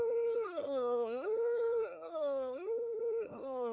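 A voice wailing in long, drawn-out cries, each held and then swinging between a higher and a lower pitch, with short breaks between them: mock crying or howling.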